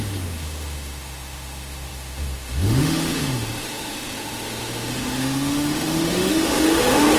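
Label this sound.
car engine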